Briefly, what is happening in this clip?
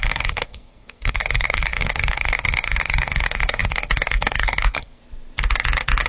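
Typing on a modded GAS67 mechanical keyboard, the 'crunchy' build, with Gazzew U4T tactile switches, MG White SA-profile ABS keycaps, tape mod, IXPE sheet and polyfill.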